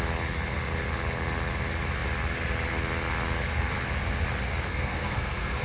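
A steady engine hum, with wind rumbling on the microphone; the engine's tone grows fainter about halfway through.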